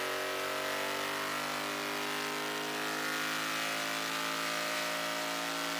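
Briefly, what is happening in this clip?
Forged roller small-block Chevrolet V8 of a 1985 IMSA Trans-Am Buick Somerset race car, heard from inside the cockpit, running hard at high revs on track.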